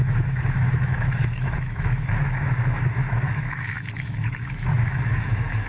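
A motor running at a steady pitch over rushing water and wind noise on the microphone.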